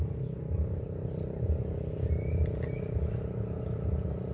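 A steady low rumble with an uneven pulse, with two faint, short high tones about halfway through.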